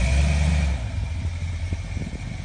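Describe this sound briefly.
350 small-block Chevy V8 with headers and Flowmaster street mufflers running at low speed as the pickup rolls along, with a deep, steady exhaust note.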